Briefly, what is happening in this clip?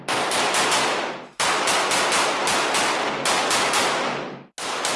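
Girsan MC9 9mm striker-fired pistol fired in rapid strings of shots.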